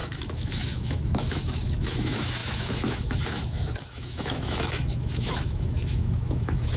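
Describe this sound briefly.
Wrapping paper crinkling and rustling as a gift-wrapped box is unwrapped by hand, a continuous run of irregular crackles.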